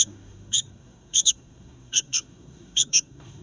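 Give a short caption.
A sooty-headed bulbul chick calling.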